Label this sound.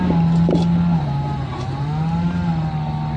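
engine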